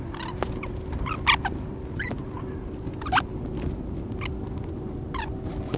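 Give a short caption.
Short squeaks, each falling steeply in pitch, at irregular intervals, over a steady low hum: a burrowing rodent squealing as it is smoked out of its burrow.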